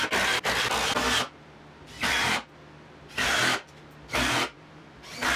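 Cordless drill/driver working into a plywood cabinet, first in one steady run of about a second and a half, then in five short bursts about a second apart, as screws are driven or holes drilled to fix the cabinet's stretchers.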